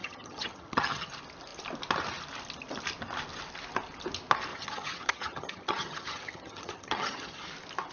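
Hands mixing beef, sliced bell peppers and a soy-sauce marinade in a plastic food container: irregular wet squelching with sharp little clicks, dying away near the end.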